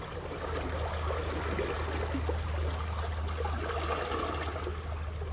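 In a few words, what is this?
stream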